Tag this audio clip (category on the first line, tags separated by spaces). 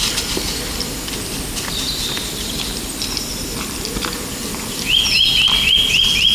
Soundscapes > Nature
weather-data field-recording data-to-sound natural-soundscape phenological-recording Dendrophone modified-soundscape nature artistic-intervention raspberry-pi soundscape sound-installation alice-holt-forest